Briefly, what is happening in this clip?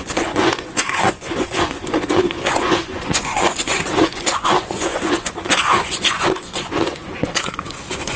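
Soft, powdery shaved ice being bitten and chewed in mouthfuls: a dense, continuous run of small crunches, close up.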